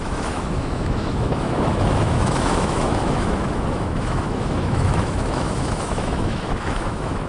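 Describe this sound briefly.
Wind rushing over the microphone of a camera carried by a skier moving downhill, with the hiss of skis on snow underneath.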